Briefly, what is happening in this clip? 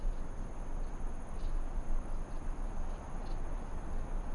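Insects trilling in a steady high ring.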